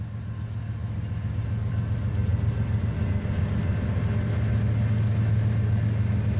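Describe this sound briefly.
Norfolk Southern diesel freight locomotive horn sounding for a road grade crossing: a long blast, a short one.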